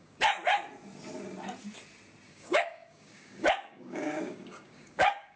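A puppy barking in short, sharp barks: a quick pair about half a second in, then three single barks spaced a second or more apart. She is barking at her own reflection in a laptop screen, as if at another dog.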